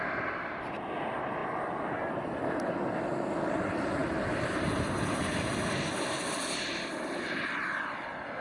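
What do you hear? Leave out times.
Radio-controlled model jet's turbine engine running at high power through a take-off and climb-out.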